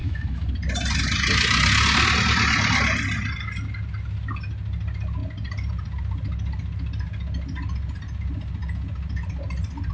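Mobile crane's engine running steadily with a low rumble, with a loud hiss lasting about two seconds that starts near a second in.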